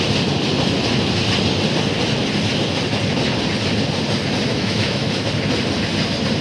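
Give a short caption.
Goods train wagons rolling past close by on a steel railway bridge: the wheels running over the rails make a steady, loud din that holds through the whole passage.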